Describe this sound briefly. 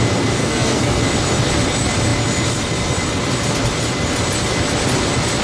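P-51D Mustang's Packard Merlin V-12 engine idling on the ground, its propeller turning slowly, a steady running sound.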